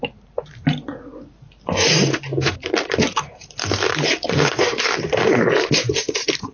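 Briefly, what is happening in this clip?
Close-miked eating of boiled seafood: crunching through crab shell and shrimp, chewing and slurping, in irregular bursts with short pauses.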